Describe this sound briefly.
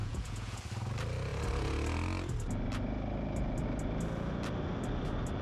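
Off-road engines. A dirt bike revs as it comes down the trail to a mud hole, its pitch rising and falling.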